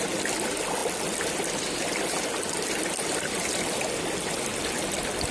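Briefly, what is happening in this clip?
Shallow mountain river running over rocks: a steady, even rush of water.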